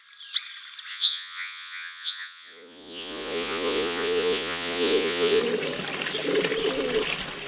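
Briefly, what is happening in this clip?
Small birds chirping.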